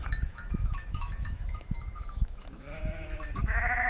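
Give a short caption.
A sheep bleating close to the microphone.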